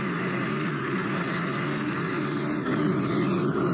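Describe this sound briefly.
Stihl FS90R string trimmer's small four-stroke engine running at a steady high speed, its string head whipping through tall grass.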